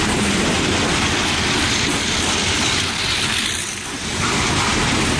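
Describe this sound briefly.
Open-top coal hopper cars of a slow freight train rolling past, steel wheels clicking over the rail joints with a steady rumble.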